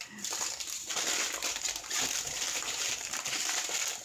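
Clear plastic bags of diamond painting drills crinkling as they are handled and folded, in an irregular run of crackles.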